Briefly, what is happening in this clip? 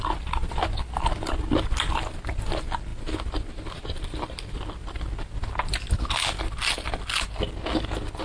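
A person chewing a mouthful of food close to an ASMR microphone.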